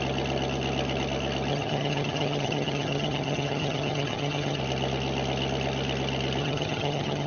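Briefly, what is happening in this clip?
2015 Corvette Z06's supercharged 6.2-litre LT4 V8 starting through a Corsa Extreme exhaust with X-pipe.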